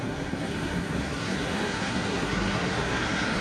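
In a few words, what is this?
freight train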